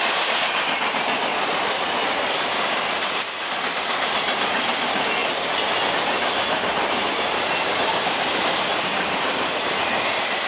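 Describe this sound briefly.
Steel-wheeled coal hopper cars of a freight train rolling past close by: a steady, loud rumble and rattle of wheels on rail, with a few clicks over rail joints.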